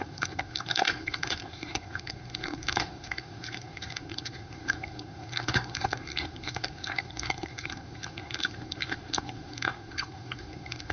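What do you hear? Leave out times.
Pit bull gnawing on a beef bone: irregular crunches and sharp cracks of teeth on bone.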